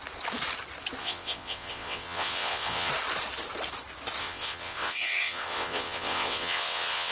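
Dry leaves rustling and crackling on rock, with scattered clicks and taps. There is a stronger burst of rustling about five seconds in and a longer one about six and a half seconds in.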